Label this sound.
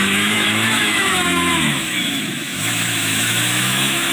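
jeep engine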